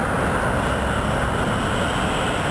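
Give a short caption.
Diesel locomotive rumbling steadily.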